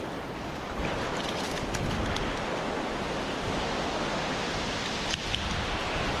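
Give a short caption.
Shallow surf washing up and back over a sandy beach, with wind noise on the microphone.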